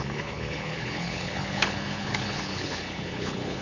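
Paper pages of a stapled instruction booklet being handled and turned, with two short crisp paper sounds a little before and after the two-second mark, over a steady low background hum.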